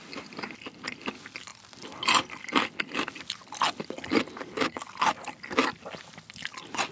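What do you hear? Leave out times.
Close-miked crunching and chewing of crispy BBQ Golden Olive fried chicken.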